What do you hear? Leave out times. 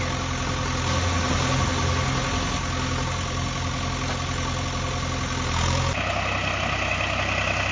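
Engine idling steadily with a low, even hum.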